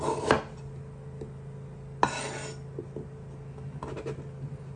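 A few clinks and knocks of kitchen utensils and crockery, one sharp clink about two seconds in, over a steady low hum.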